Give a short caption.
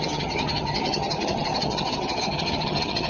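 Live-steam garden-railway tank locomotive running with its train, its steam hissing and chuffing steadily.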